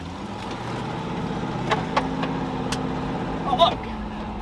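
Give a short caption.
V8 engine of a Land Rover Discovery 1 running at low speed, heard from inside the cab while driving over gravel. Its note climbs a little.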